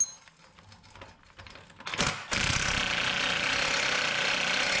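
A few light clinks of a socket going onto the bolt, then about two and a half seconds in an impact wrench starts and runs steadily at full speed. It is spinning the 18 mm lower camber-arm bolt of a rusty BMW E36 rear subframe.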